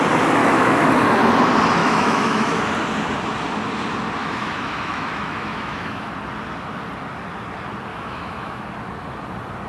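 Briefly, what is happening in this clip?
Boeing 757-200 twin jet engines at takeoff thrust during the takeoff roll and climb-out.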